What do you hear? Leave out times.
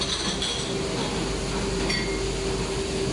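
Single-tank conveyor dishwasher running, a steady hum with a rushing noise, and a few light metallic clinks of cutlery in a rack as it comes out through the exit curtain.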